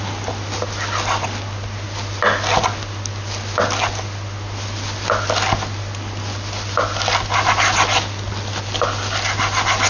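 Chef's knife slicing fresh pineapple into sticks, each stroke ending in a sharp tap on a plastic cutting board: five separate strokes, roughly one every one and a half seconds, starting a couple of seconds in. A low steady hum runs underneath.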